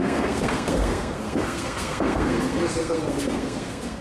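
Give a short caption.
Thuds and slams of an MMA fight in a cage: strikes landing and fighters going down on the mat. There are many sharp impacts, in clusters, over continual voices.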